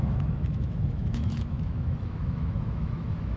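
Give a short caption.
Steady low rumble of wind on the camera microphone over open water.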